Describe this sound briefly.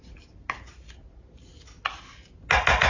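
Butter knife scraping through fudge and knocking against a metal baking pan.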